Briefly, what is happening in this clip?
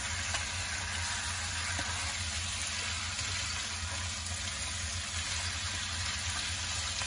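Raw chicken pieces frying in garlic oil in a wok, with a steady sizzle, over a constant low mechanical hum.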